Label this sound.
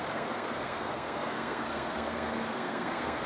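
rain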